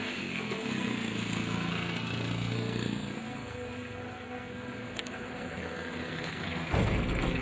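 A motor vehicle engine running, its pitch shifting for a couple of seconds about half a second in, then a louder low rumble starting about six and a half seconds in.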